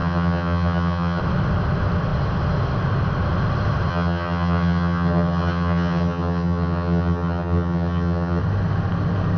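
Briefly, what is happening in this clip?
Microlight trike's engine and pusher propeller droning steadily in cruise flight.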